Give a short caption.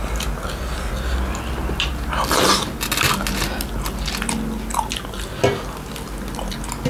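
Eating sounds: two people chewing and biting dhido, fish curry and fried fish by hand.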